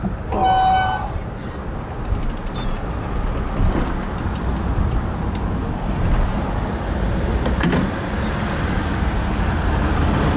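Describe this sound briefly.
Steady low rumble of street traffic and ride noise.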